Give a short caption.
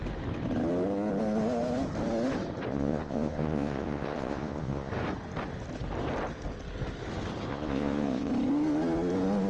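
Two-stroke dirt bike engine heard from the rider's seat, revving up in rising sweeps and dropping back again several times as the bike is ridden hard along a dirt track.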